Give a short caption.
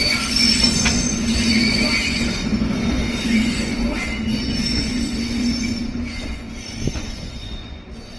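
Two coupled electric locomotives, a JR EF81 hauling an ED75, rolling slowly past with their wheels squealing in several steady high tones.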